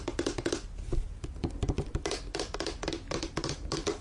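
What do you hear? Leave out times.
Fingernails tapping quickly on a plastic Greek yogurt tub, in dense runs of clicks.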